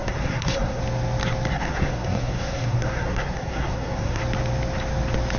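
Pen stylus tapping and scratching on a drawing tablet as handwriting is done, a string of small irregular clicks over a steady low hum and a faint steady tone.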